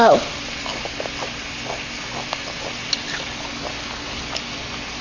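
A child chewing a crunchy puffed-rice Rice Krispie treat: faint, scattered small crunches. Near the start, a brief hummed voice sound rises and falls; it is the loudest moment.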